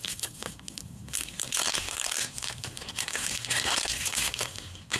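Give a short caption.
The crimped wrapper of a Topps baseball card pack being torn open and crinkled by hand.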